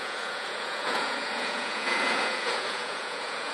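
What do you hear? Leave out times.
Nissan Navara 4x4 engine running as the ute drives through a mud hole, tyres churning and splashing through wet sand.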